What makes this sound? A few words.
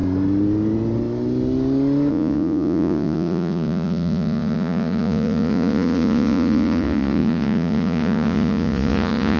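motorcycle engine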